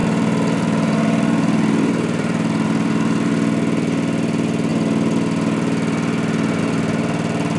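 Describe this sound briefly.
Engine of a small homemade dump truck idling steadily.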